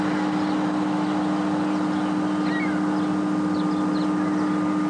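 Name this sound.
machinery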